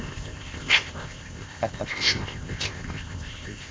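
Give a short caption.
French bulldogs squabbling, the angry puppy giving short growls and yaps in scattered bursts.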